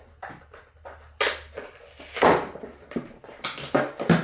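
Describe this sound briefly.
Cardboard mailing box being opened and bubble wrap and plastic bag packaging handled: scattered crinkles, tears and rustles.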